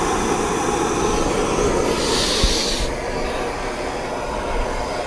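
Gas torch flame rumbling steadily into a charcoal chimney starter to light the charcoal, with a sharper hiss for about a second just after one and a half seconds in.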